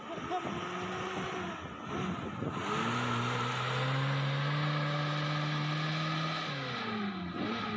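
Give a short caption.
Small Suzuki Jimny 4x4's engine revving hard in long held pulls.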